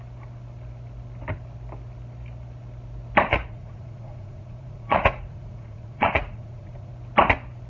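Pneumatic staple gun firing staples through a motorcycle seat cover into the plastic seat pan: four sharp shots, each a quick double snap, a second or so apart, starting about three seconds in.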